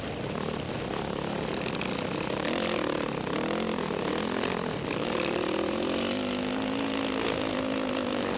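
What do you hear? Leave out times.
Dirt bike engine heard from the rider's helmet camera, its revs rising and falling over and over with throttle and gear changes, over a steady rush of wind on the microphone.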